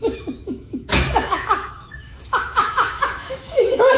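A woman laughing in quick, repeated bursts, breaking into louder laughter about a second in and growing louder again near the end.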